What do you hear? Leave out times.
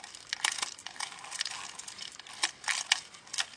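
Swiss Army knife blade cutting and scraping into a wooden block: a dense run of quick, crisp cuts and scrapes as the hollow of a spoon bowl is gouged out.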